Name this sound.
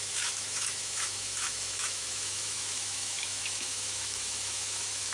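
pepper grinder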